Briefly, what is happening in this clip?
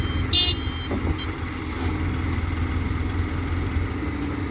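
Diesel truck engine running steadily, with several heavy knocks of rocks landing in the truck's bed.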